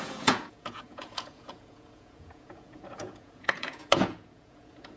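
A pod drawer sliding, then a series of sharp plastic clicks and knocks as a coffee pod is handled and the lid of a single-serve pod coffee maker is worked, the loudest clicks about four seconds in.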